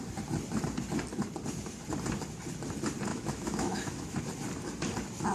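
A small dog attacking a large rubber play ball, clawing and biting at it against a fabric play tunnel: a steady run of quick, irregular scratches and knocks.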